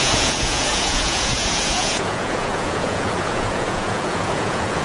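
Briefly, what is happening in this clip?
A waterfall pouring down: a steady, loud rush of water noise.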